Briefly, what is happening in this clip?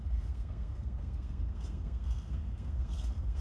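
Freight train of ballast hopper wagons rolling past, a steady low rumble with repeated clicks and clatter of wheels over the rail joints.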